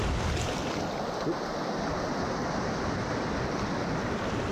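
Shallow mountain trout stream running over rocks: a steady rush of water, with some wind noise on the microphone.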